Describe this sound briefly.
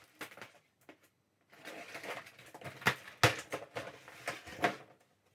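Handling noise from assembling a wire-grid cage with a corrugated plastic base.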